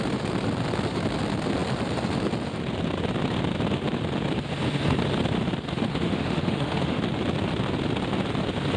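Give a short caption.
BMW F650GS motorcycle riding at a steady cruising speed. Wind rushing over the bike-mounted microphone is loudest, with the engine and tyre noise underneath.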